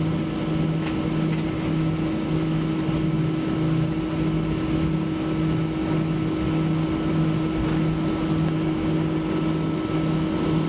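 Cabin noise of a Boeing 737-800 taxiing after landing, its CFM56-7B engines at idle: a steady drone with a low hum that throbs about one and a half times a second.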